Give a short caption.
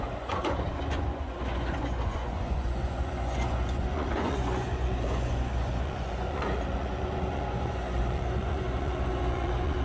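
Heavy diesel earthmoving machinery running steadily, with scattered sharp knocks and clanks.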